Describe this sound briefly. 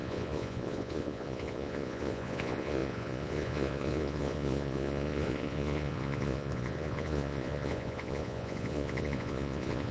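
Small motorbike engine running at low speed, ridden over a rough, bumpy lane, with a few sharp clicks and knocks along the way.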